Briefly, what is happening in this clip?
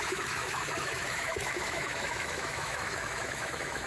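A small cascade of water pouring off a stone ledge and splashing into a flowing channel below.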